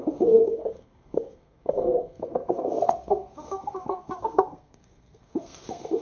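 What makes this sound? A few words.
chicken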